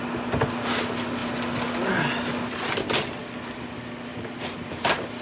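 Plastic shopping bags and papers being rustled and handled, with three short clatters, over a steady low hum.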